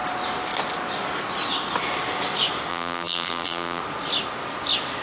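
Light rustles, scrapes and small clicks of a plastic clamshell grip cover being peeled and pressed into place over a motorcycle's handlebar grip, scattered mostly through the second half, over a steady high-pitched insect-like buzz.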